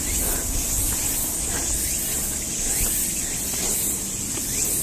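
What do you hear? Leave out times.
Insects chirring steadily in a high, evenly pulsing drone over a low rumble.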